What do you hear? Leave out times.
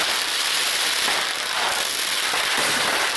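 Vedikettu fireworks going off without a break: dense, continuous crackling from sparking shells and fountains, broken by frequent sharp firecracker bangs, with a few louder reports standing out.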